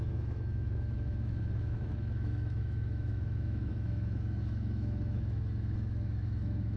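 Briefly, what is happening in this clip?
Steady wind rush and engine drone from a Harley-Davidson Road Glide Special cruising at highway speed. A heavy low rumble of wind on the handlebar-mounted phone's microphone dominates.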